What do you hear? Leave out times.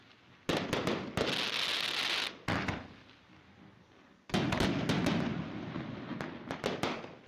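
Fireworks display: a rapid series of sharp bangs from launches and bursting shells, each fading away.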